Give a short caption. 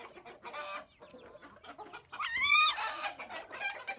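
Aseel chickens clucking and calling on and off throughout.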